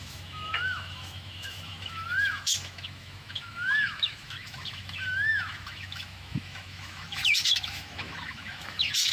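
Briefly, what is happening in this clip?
Budgerigars chirping: scattered short, sharp calls.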